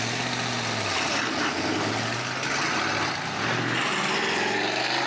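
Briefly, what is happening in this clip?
Classic cars driving past and accelerating away, their engines revving up several times over loud exhaust and road noise.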